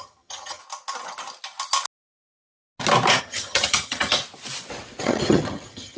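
Quick runs of metal clicking from a wrench working the seat-belt mounting bolt on the go-kart frame. After a short gap come irregular clicks and knocks of loose metal belt hardware being handled.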